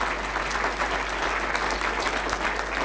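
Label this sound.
applause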